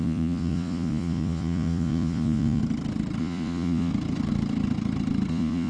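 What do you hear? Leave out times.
1960 Johnson 10 hp Sea-Horse two-stroke twin outboard motor idling steadily, its lower unit churning the water in a test barrel.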